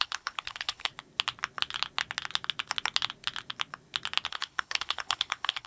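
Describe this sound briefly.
Klein Mont Cervin custom mechanical keyboard, fitted with factory-lubed Candy Vanilla switches and a neodymium-magnet and O-ring mount, being typed on steadily. The keystrokes run continuously, with a few brief pauses.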